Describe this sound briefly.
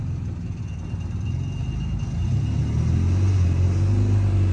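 Car engine revving up and falling back several times, its pitch rising and dropping again in repeated swells.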